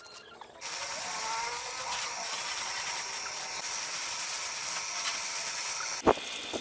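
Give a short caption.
A small power tool running steadily with a hiss, cut into several segments.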